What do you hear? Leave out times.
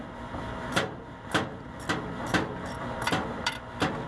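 Ratchet wrench working a stuck compressor mounting bolt loose.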